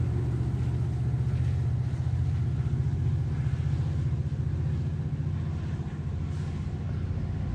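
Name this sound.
passenger train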